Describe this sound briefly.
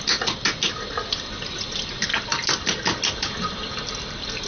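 Teeth being brushed with a toothbrush.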